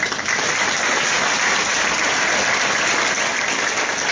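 Audience applauding, breaking out just after the start and holding steady.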